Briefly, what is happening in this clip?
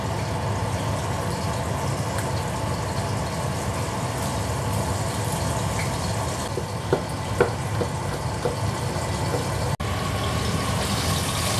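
Kitchen range-hood extractor fan running steadily.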